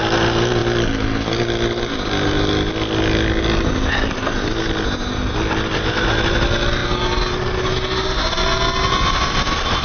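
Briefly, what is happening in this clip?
Talaria Sting R MX4 electric dirt bike motor whining while riding, its pitch rising and falling again and again with the throttle, over a steady low rumble.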